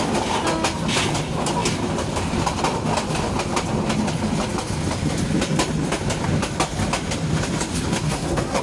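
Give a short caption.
Meter-gauge passenger train running at speed, heard from aboard a carriage: a steady loud rumble with the wheels clacking over the rail joints.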